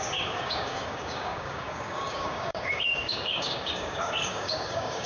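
Outdoor ambience: a steady background hiss with small birds chirping every now and then, in short high calls.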